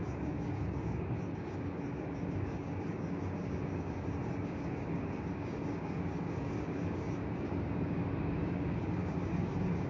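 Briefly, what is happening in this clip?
Graphite pencil shading on sketchbook paper: continuous rubbing strokes over a constant hum.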